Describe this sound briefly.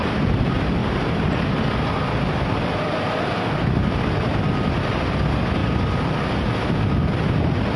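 Steady wind noise on the microphone with a low rumble underneath.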